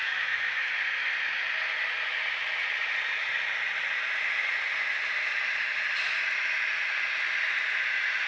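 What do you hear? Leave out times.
Recorded diesel railcar engine sound played by the HO-scale KiHa 82 model's ESU LokSound V3.5 sound decoders through their small onboard speakers: a steady, hissy running noise with almost no bass.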